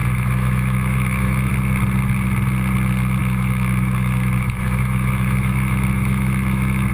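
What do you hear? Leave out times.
Road vehicle's engine running with a steady drone at constant speed.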